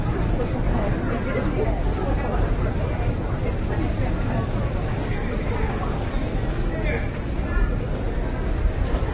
South Nanjin Road Station, Shanghai - into the Station
walking in the Station, Binaural recordings, Zoom H6+ Soundman OKM II
Huangpu, Shanghai, China, 2 December 2013, 12:58